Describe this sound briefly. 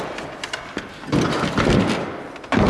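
Swinging doors thudding shut in a hallway.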